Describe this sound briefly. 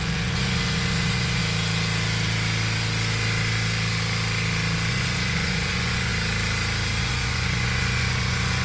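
Valpadana walk-behind tiller's 8 hp Lombardini engine running steadily as it tills garden soil.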